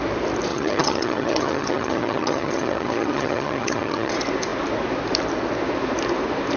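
Close-miked chewing of food by hand: irregular wet mouth clicks and smacks, with one sharper click about a second in, over a steady background hum.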